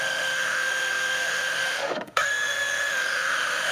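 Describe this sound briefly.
Small electric motor of a radio-controlled mini boat whining in bursts as the throttle is opened and closed, picked up by a camera on the hull.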